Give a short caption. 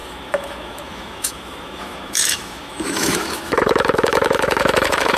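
A few light clicks of thin aluminium drink cans being handled.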